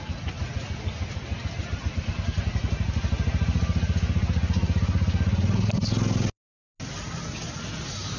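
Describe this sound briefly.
Steady rain hiss.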